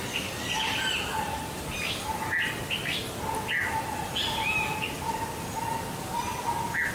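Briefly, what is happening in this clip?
Several songbirds singing at once: a dense chorus of short overlapping chirps, whistles and trills.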